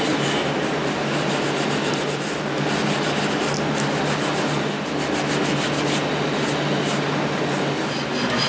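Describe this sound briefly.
Acetone-wet steel wool and a rag scrubbed by hand along the turned mahogany legs of a table, in quick repeated rubbing strokes that strip the old finish, over the steady hum of a box fan.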